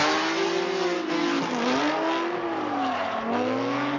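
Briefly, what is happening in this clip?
Drift cars' engines revving up and down again and again as they slide, with tires squealing.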